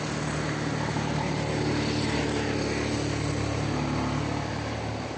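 An engine drone passing by, swelling to its loudest about two and a half seconds in and then fading, over a steady hiss of surf and wind.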